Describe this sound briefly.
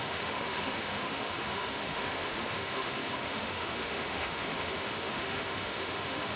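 Steady rushing water, an even noise that does not change.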